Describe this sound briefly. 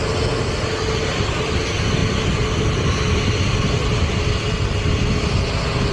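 Zipline trolley running along the steel cable.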